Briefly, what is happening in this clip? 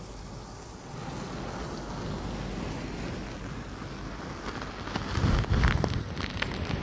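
Fluffy makeup brushes stroking and brushing the silicone ears of a binaural microphone.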